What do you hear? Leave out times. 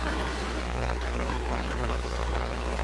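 Paramotor engine and propeller running steadily in flight: a loud, constant drone with no change in power.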